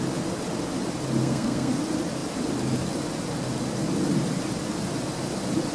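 Steady low-pitched background noise with a faint hiss above it and no distinct sounds standing out.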